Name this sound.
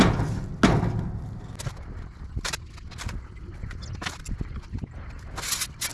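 spray can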